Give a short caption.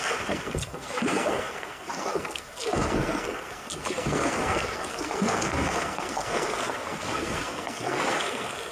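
Kayak moving down a shallow creek, with water rippling and splashing against the hull.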